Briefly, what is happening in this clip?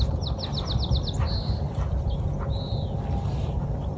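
Outdoor field ambience: a steady low wind rumble on the microphone.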